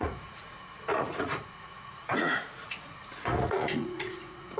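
A wooden spoon knocking and scraping against a metal cooking pot while stirring cloves in hot oil. There are about five separate knocks, roughly a second apart.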